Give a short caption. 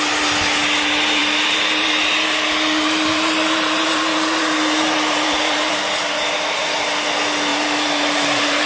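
Stainless-steel high-speed electric herb grinder running, its motor and blades whirring steadily with a rushing sound as it grinds herbs into fine powder.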